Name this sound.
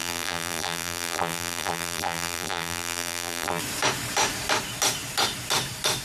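machete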